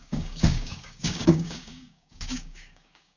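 A cardboard helmet box being turned around and set down on a table: a few scrapes and knocks in the first three seconds.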